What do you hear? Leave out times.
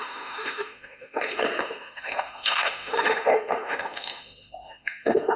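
A person chewing and biting into corn dogs.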